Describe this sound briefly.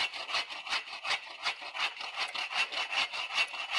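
Agawa Canyon Boreal21 folding bucksaw cutting through a standing tree trunk with quick, even back-and-forth strokes: the back cut just above the felling notch.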